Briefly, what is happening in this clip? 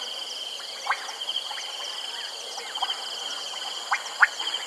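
A frog chorus.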